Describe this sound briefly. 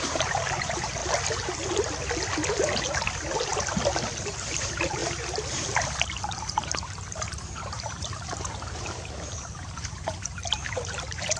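Water splashing and sloshing.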